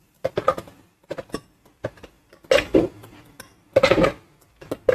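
Metal spoon scraping and tapping inside a glass blender jar, stirring thick ground cocoyam paste while the blender is off. The scrapes and taps come irregularly, with a slightly louder cluster about two and a half seconds in.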